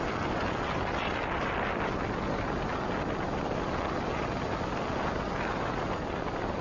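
Wind rushing over the microphone of a moving motorcycle, with engine and road noise underneath; a steady rush that swells slightly about half a second in.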